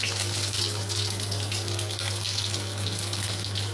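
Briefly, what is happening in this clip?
Breadcrumb-coated chicken and potato kababs frying in hot oil over a medium flame: a steady crackling sizzle of many tiny pops, over a low steady hum.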